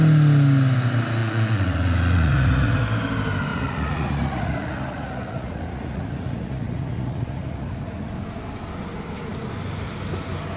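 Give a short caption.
Mazdaspeed 3's turbocharged 2.3-litre four-cylinder making a dyno pull.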